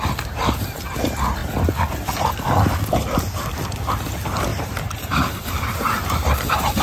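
Labrador puppy and another dog play-wrestling on dry grass: scuffling paws and short dog noises in a quick, irregular string.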